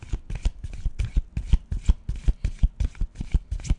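A deck of tarot cards being shuffled by hand: a continuous run of quick card flicks and slaps, several a second.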